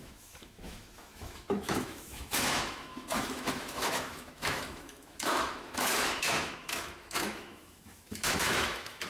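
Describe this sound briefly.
Irregular knocking, tapping and scraping of a pry tool against a wooden window frame as an old window is worked loose, in clusters with short pauses between them.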